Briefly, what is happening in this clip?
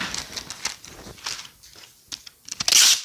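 Packaging being handled, crinkling and rustling in irregular spells.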